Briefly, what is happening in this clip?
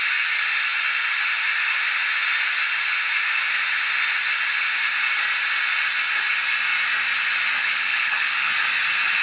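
Model steam locomotive sound decoder playing a steady steam hiss through the Dapol 61XX Large Prairie's small speaker as it moves off.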